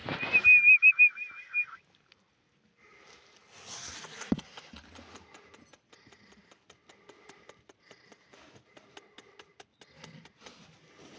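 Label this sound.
pigeon chick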